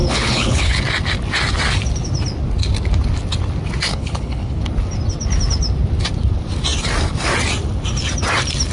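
Crackly scrapes and crunches of bare feet shifting on gritty, gravelly ground close to the microphone, with a small bird chirping three short quick runs of high notes.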